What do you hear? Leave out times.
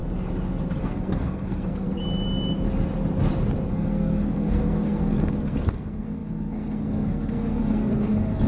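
Scania OmniCity double-decker bus running on the road, heard from the lower deck: steady diesel engine and drivetrain drone with road rumble and interior rattles and knocks.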